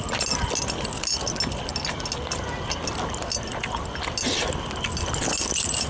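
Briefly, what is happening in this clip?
Scattered light metallic jingles and clicks from chunky metal bracelets and a steel plate as food is scooped up by hand.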